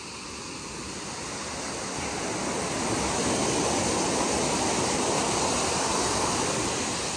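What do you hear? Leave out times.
Small ocean waves breaking at the shoreline and washing up a sandy beach.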